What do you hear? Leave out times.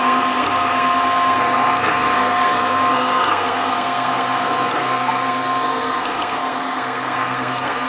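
FDM 3D printer running mid-print: its stepper motors whine in several steady tones over the whirr of the print-head cooling fan as the head sweeps back and forth laying infill.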